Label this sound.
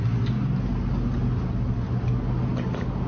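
mechanical hum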